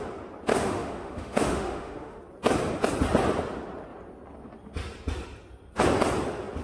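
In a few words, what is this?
fireworks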